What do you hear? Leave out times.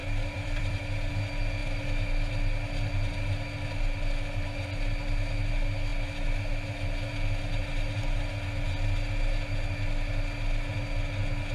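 Air Tractor 402B's Pratt & Whitney PT6A turboprop idling on the ground, heard from inside the cockpit: a steady whine of several held tones over a low rumble.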